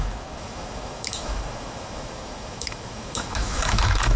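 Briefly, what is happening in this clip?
Computer keyboard being typed on in irregular bursts of keystrokes with short pauses between them.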